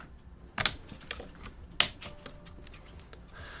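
Sharp plastic clicks and light taps from the clips and plastic parts of a UE Megaboom portable speaker as its fabric cover is worked off the frame. The two loudest snaps come just under a second in and about two seconds in.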